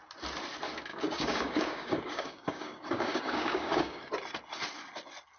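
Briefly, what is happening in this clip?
Plastic packaging bags crinkling and rustling, with cardboard inserts scraping and knocking as parts are lifted out of the box.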